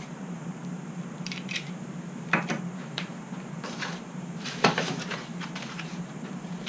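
Small items handled and set down on a workbench: a series of light clicks and knocks, the loudest about four and a half seconds in, over a steady low hum.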